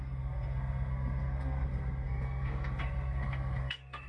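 BMW M3 race car's engine idling with a steady low drone inside the cabin, with knocks and rustling from the drivers swapping in the seat. The drone briefly drops out about four seconds in, then picks up again.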